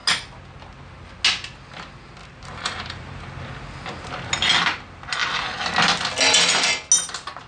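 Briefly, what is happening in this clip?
Metal clinks and clicks of a motorcycle roller chain being handled and pulled through by hand.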